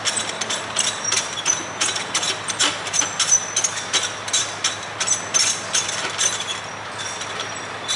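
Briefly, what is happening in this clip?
Rapid, irregular metallic clicks and knocks from rail-lowering work with a truck-mounted crane, over a steady high-pitched whine.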